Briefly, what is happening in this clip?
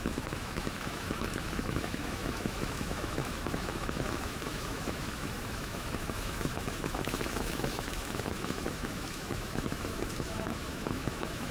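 Raindrops hitting an umbrella overhead: a steady hiss of rain with many sharp, close drop taps.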